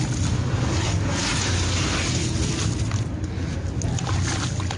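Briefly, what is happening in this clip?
Water sloshing and splashing in a basin as hands dip, rub and squeeze crumbly wet sand-cement chunks, with small crackles and trickles as grit breaks off into the water, over a steady low rumble.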